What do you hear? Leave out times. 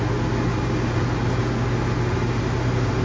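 Steady machine hum with a strong low drone and a little hiss above it, like an air conditioner or fan running, with a few faint clicks.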